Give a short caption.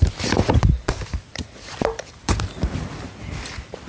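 Irregular soft knocks, taps and rustles of handling noise as a phone is moved about over a pile of paperback books.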